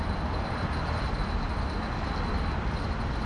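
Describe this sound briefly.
Steady rumble of road traffic from a nearby highway, with a faint steady high tone over it.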